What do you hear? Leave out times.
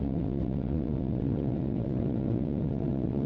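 Steady rumble of a coach cruising at speed, heard from inside the cabin: engine hum and road noise.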